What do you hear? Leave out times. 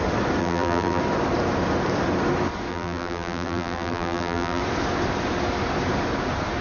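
Hurricane wind and heavy driving rain, a steady dense noise.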